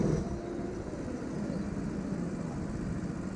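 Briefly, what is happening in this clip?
Go-kart engine running hard under the driver, its pitch dropping and picking up again several times as the kart brakes and accelerates through the corners.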